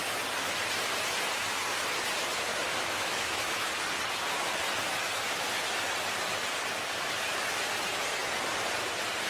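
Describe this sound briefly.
Long strings of red Vietnamese Tết firecrackers going off in a rapid, continuous crackle of bangs.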